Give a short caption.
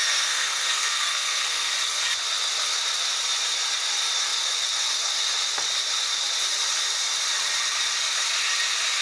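Sawmill band saw running and ripping lengthwise through a timber plank fed along its table: a steady, loud, high hissing whine of blade in wood that holds even throughout.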